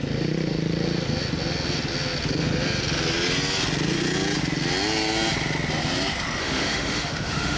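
Three-wheeled ATV engine revving up and down as the rider holds a wheelie, its pitch rising and falling several times with throttle changes.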